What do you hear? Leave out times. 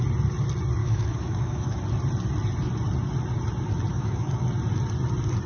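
Salmon fillets frying in butter in a pan: a steady sizzle over a low, even hum.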